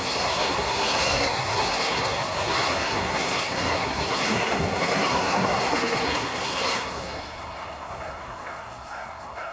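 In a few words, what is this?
freight train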